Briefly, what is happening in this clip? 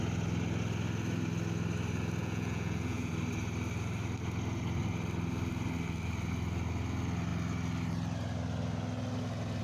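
Husqvarna TC 139 T ride-on lawn tractor's engine running steadily as it mows grass.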